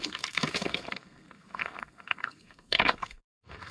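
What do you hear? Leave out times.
River stones clacking and knocking together with shallow water splashing, as rocks are turned over by hand in a rocky stream bed.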